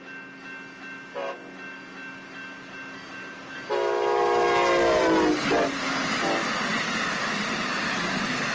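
Amtrak SC-44 Charger diesel locomotive sounding its horn for a grade crossing: a short note, then a long loud blast whose pitch drops as the locomotive passes. The passenger train then rushes by with wheel clatter, with two brief horn notes, and its noise fades near the end.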